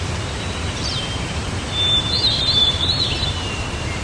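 Birds calling at dawn: a short whistled note about a second in, then a longer run of warbling, gliding whistles, over a steady low background noise.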